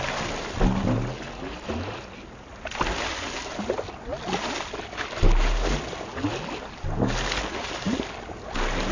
Mont-Saint-Guibert, Belgique - Mad pump
On this evening because of a storm, this place is flooded. Since monthes here, some people construct homes. As there's a lot of water in the bedrock, actually enormous holes in the ground, some big pumps are installed. When it's near to be empty in the bedrocks holes, the pipes make strange mad sounds of reflux. The pipes are recorded near the river, where water is thrown.